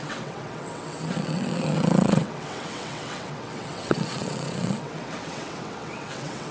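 Sedated Shar-Pei dog snoring faintly: one long noisy breath building up about one and a half seconds in, and a weaker one later. A single sharp click comes about halfway through.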